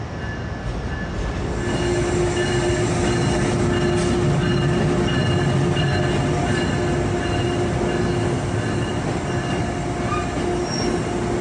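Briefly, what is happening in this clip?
Passenger train moving through the station over a low rumble.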